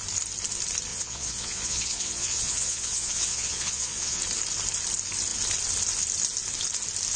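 Several sesame-coated falafel balls deep-frying in hot oil in a kadhai: a steady, even sizzle.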